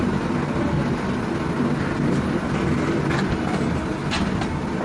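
Steady hum of shoe-factory machinery, with a few sharp clicks or knocks in the second half.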